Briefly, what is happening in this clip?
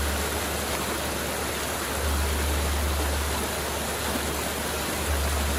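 Mountain river water rushing steadily over rocks.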